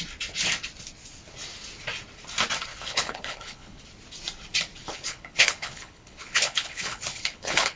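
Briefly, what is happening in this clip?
Small scissors cutting paper: a long run of faint, irregular snips and crisp paper sounds.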